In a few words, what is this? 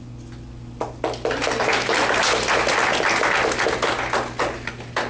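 applause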